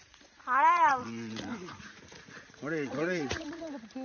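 Children's voices calling out in long, wordless exclamations whose pitch rises and falls: one about a second in, another about three seconds in.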